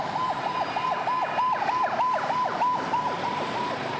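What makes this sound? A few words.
siren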